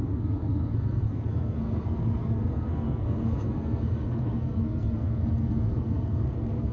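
Steady low drone of a vehicle's engine and road noise heard from inside the cabin while driving, with an even low hum throughout.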